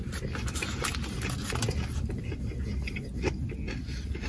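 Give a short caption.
A man biting into an A&W Teen Burger and chewing it with his mouth closed. The chewing is faint.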